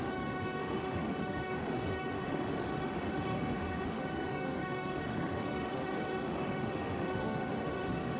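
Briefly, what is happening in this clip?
Parrot Disco fixed-wing drone's electric motor and rear propeller whining steadily at high power in fast level flight, with a constant pitch, over a heavy rush of wind noise.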